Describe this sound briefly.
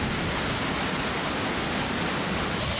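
Water rushing and splashing steadily through a turning welded-steel overshot water wheel, its buckets filling and spilling.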